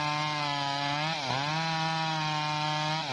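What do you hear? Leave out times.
Stihl MS 381 two-stroke chainsaw ripping a teak log lengthwise under load, running continuously.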